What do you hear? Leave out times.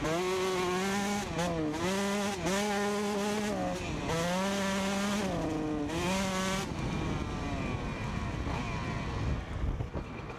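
2004 Honda CR125R 125 cc single-cylinder two-stroke engine with a full Pro Circuit exhaust, being ridden.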